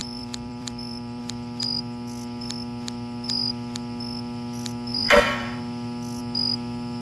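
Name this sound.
typewriter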